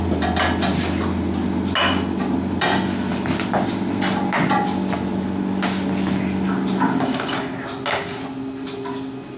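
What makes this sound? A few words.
spoon and bowl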